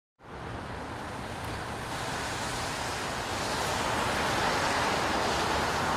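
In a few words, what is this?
noise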